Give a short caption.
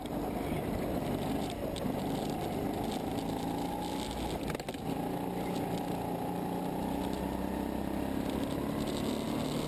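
Go-kart engine running at racing pace, its pitch rising and falling over and over as the kart speeds up and slows for corners.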